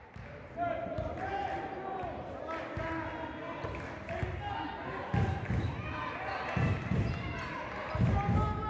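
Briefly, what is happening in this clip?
A basketball dribbled on a hardwood gym floor during live play, with sneakers squeaking and voices calling out across the court, all echoing in a large gymnasium.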